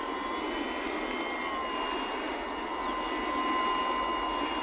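Electric motor and propeller of a Seagull E-Pioneer radio-controlled model plane in flight: a steady, thin whine over an even hiss, getting slightly louder around three and a half seconds in as the plane comes closer.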